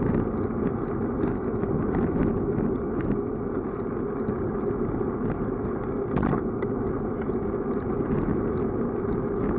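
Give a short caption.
Steady low rumble of a bicycle rolling along a rough, cracked asphalt lane, with a few sharp knocks as it goes.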